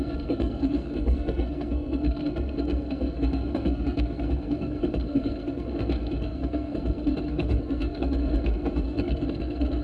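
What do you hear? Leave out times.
Railroad speeder (track motorcar) running steadily along the rails: an even engine drone with a low rumble underneath.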